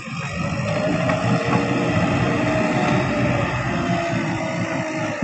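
JCB 3DX backhoe loader's diesel engine running steadily as the machine drives across sand, a drone with a faint whine that wavers a little in pitch. It drops out briefly near the end.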